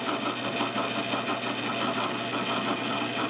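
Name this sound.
drill press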